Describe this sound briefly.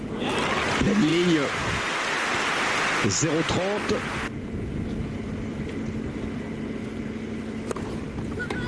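Tennis rally on grass.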